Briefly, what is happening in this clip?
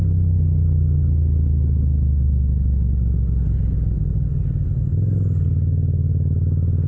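Yamaha MT-07 (FZ-07) parallel-twin engine under way.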